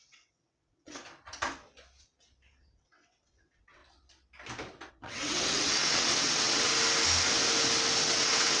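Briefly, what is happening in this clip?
A canister vacuum cleaner: a few knocks and clicks as it is handled.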